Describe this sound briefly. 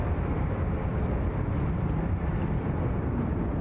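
Boeing 777 jet engines running: a loud, steady, deep rushing noise.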